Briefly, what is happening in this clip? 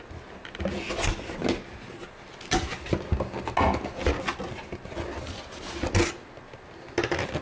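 Close handling of small scissors and a paper card.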